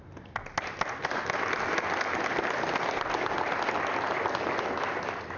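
Audience applauding: a few scattered claps that swell within a second into steady applause, which dies away near the end.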